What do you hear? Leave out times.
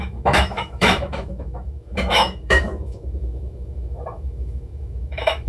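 Heavy glass Pyrex mixing bowls clinking and knocking against each other as they are lifted from a stack.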